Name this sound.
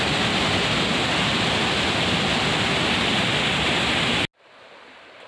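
stream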